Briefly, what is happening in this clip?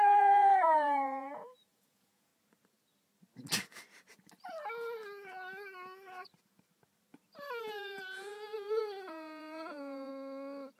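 Basset hound crying in long, drawn-out wails, about six in a row, each sliding down in pitch.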